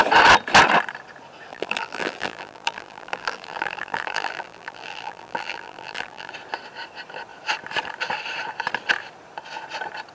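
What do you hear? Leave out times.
Crunching and scraping of footsteps through snow and dry leaves.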